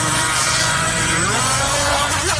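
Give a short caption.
3S brushless electric motor of a Pro Boat Miss Geico 17-inch RC race boat whining as the boat circles tightly, its pitch wavering, with the hiss of spray.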